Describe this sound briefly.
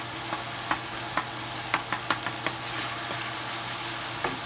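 Chopped onions and tomatoes sizzling in hot oil in a frying pan, stirred with a wooden spoon that clicks and scrapes against the pan now and then. A steady low hum runs underneath.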